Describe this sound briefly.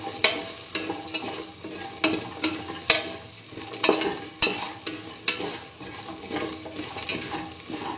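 Shallots, garlic and spice seeds frying in oil in a stainless steel pan, a steady sizzle with the utensil scraping and clicking against the steel at irregular moments as they are stirred.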